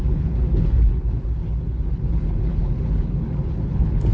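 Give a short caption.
Road noise inside a moving car at highway speed: a steady low rumble of tyres and engine, with a few brief knocks along the way.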